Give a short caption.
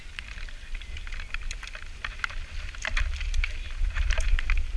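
Mountain bike riding down a rough dirt singletrack.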